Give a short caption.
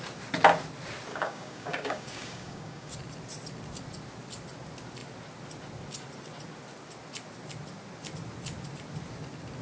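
Grooming shears snipping the fur around a dog's paw: many light, quick snips through the later half, with a few sharper, louder metal clacks before that.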